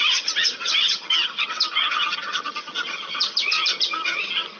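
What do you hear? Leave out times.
A pack of African wild dogs (painted wolves) twittering.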